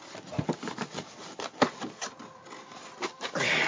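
Cardboard box being picked up and moved aside by hand: a scatter of light taps and scrapes, with a brief rustle of paper near the end.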